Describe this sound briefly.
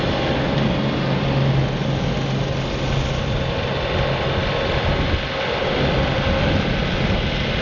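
ASV RT40 compact track loader's diesel engine running steadily under load while it drives a hydraulic Harley rake through loose dirt.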